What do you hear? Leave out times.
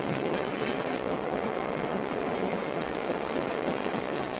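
Passenger train running at speed, heard from its open rear platform.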